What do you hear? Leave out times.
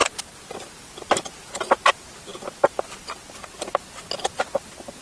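Irregular light clicks and taps of small 3D-printed plastic test strips being handled and slotted into an aluminium extrusion test frame.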